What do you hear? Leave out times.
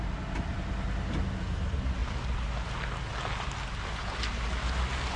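2014 Ford F150 pickup's engine idling steadily, with wind rushing over the microphone.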